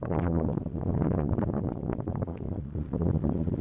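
Wind buffeting the phone's microphone: a loud, uneven low rumble that rises and falls with the gusts.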